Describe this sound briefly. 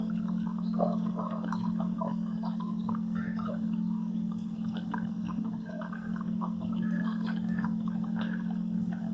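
Shallow floodwater splashing and dripping with wading footsteps, over a steady low hum.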